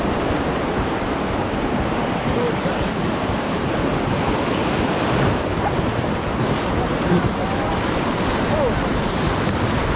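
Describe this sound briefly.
River water rushing steadily around a raft, with wind buffeting the microphone.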